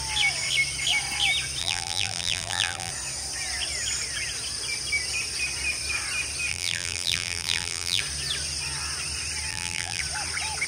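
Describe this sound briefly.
Outdoor nature ambience: many birds chirp and call throughout, with repeated short arched notes and quick descending whistles, over a steady high hiss.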